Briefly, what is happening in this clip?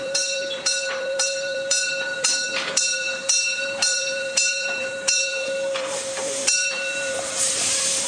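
Steam locomotive standing in steam.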